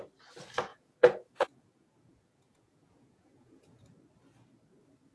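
A few short clicks and knocks over a video call's open microphone during the first second and a half, then near silence.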